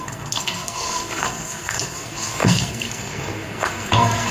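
Hands kneading stiff wheat dough in a stainless steel bowl: faint squishing with scattered soft knocks and taps against the bowl.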